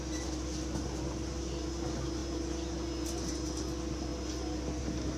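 Steady running noise inside a moving Palm Jumeirah Monorail car: an even rumble with a constant hum over it.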